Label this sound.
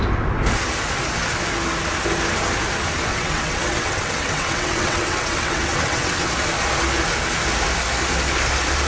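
running water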